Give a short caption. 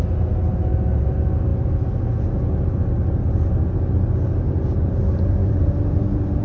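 Daewoo FX116 coach's diesel engine and road rumble heard from inside the cabin while the bus is driving, a steady low rumble.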